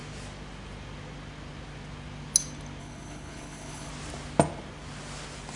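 Tableware clinking: a knock right at the start, a brief high, ringing clink about two and a half seconds in, and a louder knock about four and a half seconds in, over a steady low hum.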